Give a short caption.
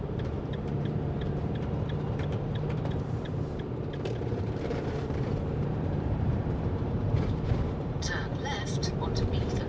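Motorhome cabin on the move: steady engine drone and road rumble from tyres on a wet road.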